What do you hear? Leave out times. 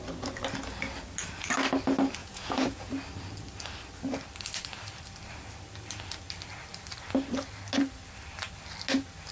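Clicks, taps and light clatter of a screwdriver, screw and pistol grip being handled against an aluminium rifle chassis as the grip is unscrewed and taken off.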